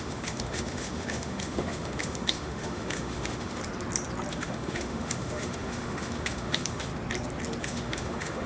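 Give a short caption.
Opossum eating yogurt.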